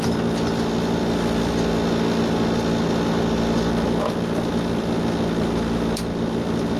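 Steady mechanical hum, with a few light clicks from handling the metal grow-light housing, and a sharp click near the end as the light is switched on.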